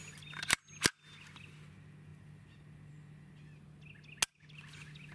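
Sharp metallic clicks from a Ruger PC Carbine's trigger group and action being worked dry on an empty chamber: two clicks about a second in, a third about four and a half seconds in, and a fourth at the very end.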